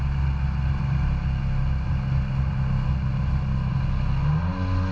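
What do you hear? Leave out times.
Kawasaki Ultra 150 jet ski's two-stroke three-cylinder engine running under way, its engine speed stepping up and down several times.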